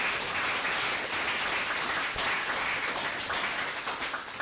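Audience applauding loudly, a dense patter of many hands clapping that dies away near the end.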